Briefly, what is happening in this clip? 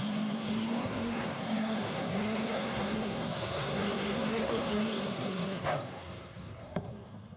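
Diesel engine of a modified John Deere pulling tractor running flat out under load while it drags a weight sled, its pitch wavering slightly.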